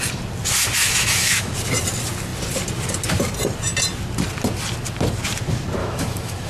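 Hard knocks and clinks of granite curbstones and a steel pry bar striking each other as the stones are levered and shifted into line, about half a dozen at irregular intervals. A short gritty scrape comes about half a second in.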